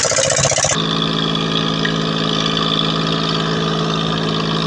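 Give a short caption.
Fishing boat's engine running steadily.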